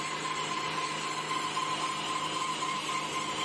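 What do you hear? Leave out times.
CNC machine running steadily as it cuts into a stack of corrugated cardboard, a constant whine over the machine noise.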